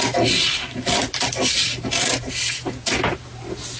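Scissors cutting through pattern paper: a string of faint, irregular snips with a light paper rustle.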